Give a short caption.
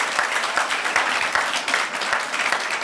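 Audience applauding.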